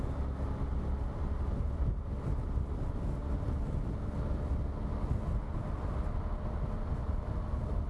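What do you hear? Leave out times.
BMW R1200 GSA boxer-twin engine running steadily at freeway speed under heavy low wind rumble on the microphone.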